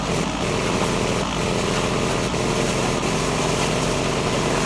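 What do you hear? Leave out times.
Small engine of a gas pressure washer running steadily, with the hiss of its water spray hitting the ATV.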